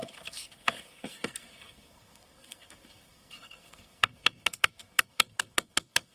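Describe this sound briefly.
A wooden mallet knocking a peg into a joint of green bamboo poles.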